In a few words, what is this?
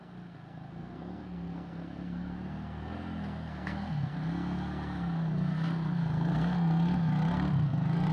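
ATV engine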